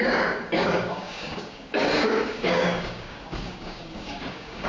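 A person coughing: three loud, harsh coughs in the first two seconds or so, each starting suddenly and trailing off.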